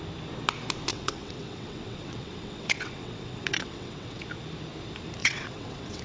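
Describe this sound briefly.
Raw eggs being cracked by hand one after another into a stainless steel tray: sharp taps and shell crackles at an irregular pace.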